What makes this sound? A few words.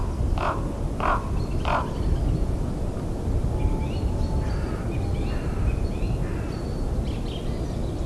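crow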